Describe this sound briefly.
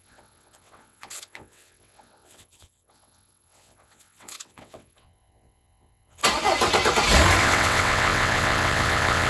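A socket wrench turning a diesel engine's crankshaft pulley by hand: scattered clicks and scrapes, a check that the engine isn't seized after standing for about 18 months.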